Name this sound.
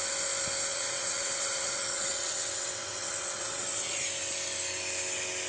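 car engine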